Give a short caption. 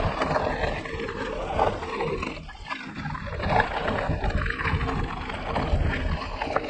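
Mountain bike riding a dirt trail: wind rushing and buffeting over the camera's microphone, with tyre noise and short knocks and rattles from the bike over bumps.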